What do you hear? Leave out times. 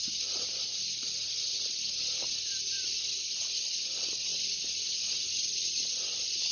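Steady high-pitched hissing chorus of insects in forest, unbroken and even in level, with faint footsteps on a dirt path beneath it.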